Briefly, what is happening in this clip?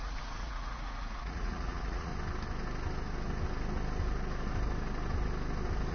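Wind buffeting the microphone.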